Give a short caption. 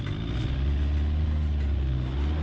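Citroen C8 minivan's engine revving up and down as it labours up a slope of wet grass.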